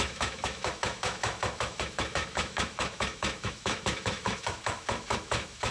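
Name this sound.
spatula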